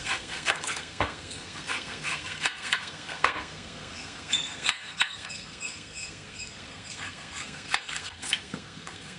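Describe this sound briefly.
A knife slicing a peeled banana stem into thin rounds.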